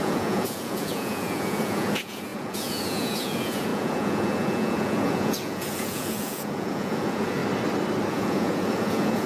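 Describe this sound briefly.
Semi-automatic diaper packing machine running with a loud, steady noise.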